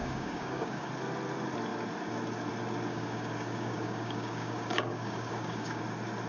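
Steady low hum with an even hiss in a kitchen, and one short click about four and a half seconds in as tofu goes into the pot.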